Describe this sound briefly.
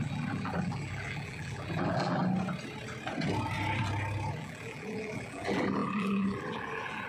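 JCB backhoe loader's diesel engine running under load, rising and falling as the backhoe arm pushes a boulder, with sharp knocks now and then.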